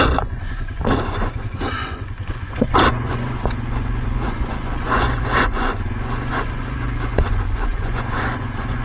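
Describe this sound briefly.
An ATV engine idling steadily while the quad sits stuck in deep water, with a few short sharp noises on top.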